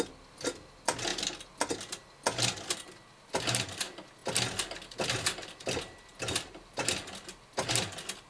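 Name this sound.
sewing machine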